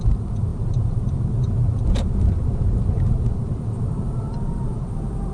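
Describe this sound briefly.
Car driving along a city road, heard from inside the cabin: a steady low rumble of tyres and engine.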